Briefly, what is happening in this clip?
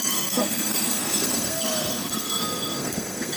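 Bells on a pair of yoked bullocks clanking and ringing as the animals walk.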